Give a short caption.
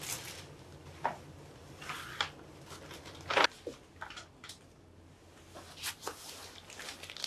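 Paper and plastic shopping bags rustling and crinkling as they are handled and put down, in irregular bursts with a few sharp knocks and clicks.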